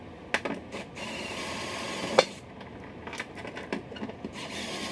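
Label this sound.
cordless drill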